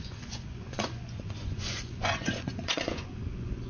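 A few sharp metallic clinks and taps of steel suspension parts and hand tools being handled, over a low steady background noise.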